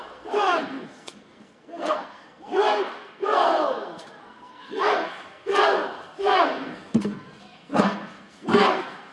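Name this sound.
cheerleaders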